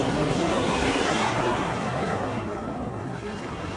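Small surf waves washing up onto a gravelly beach close by, loudest in the first second or so, then easing off as the water runs back.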